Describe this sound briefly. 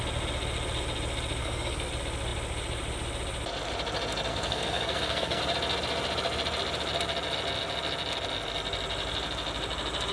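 New Holland L85 tractor's diesel engine running steadily while driving a PTO-driven two-stage snowblower that throws snow.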